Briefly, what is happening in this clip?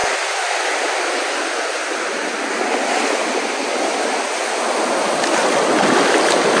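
Ocean surf breaking and washing up the beach in a continuous hiss.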